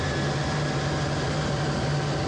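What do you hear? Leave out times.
AV-8B Harrier jet engine heard inside the cockpit in flight.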